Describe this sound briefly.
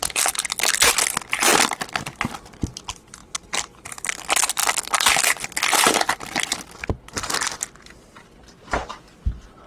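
Foil wrappers of Prizm basketball card packs being torn open and crinkled, in repeated bursts of crackling.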